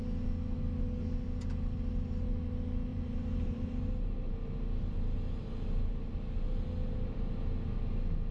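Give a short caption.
Volvo EC220 excavator's diesel engine running steadily, heard from inside the operator's cab.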